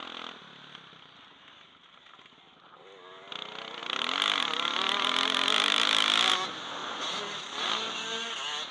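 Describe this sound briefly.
Motocross bike engine revving hard and dropping back again and again as the rider races the track, its pitch climbing and falling with each burst of throttle. It is heard from a helmet camera.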